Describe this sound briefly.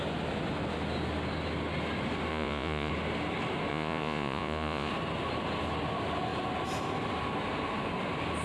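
Delhi Metro train running: a steady rumble with a faint high whine over it.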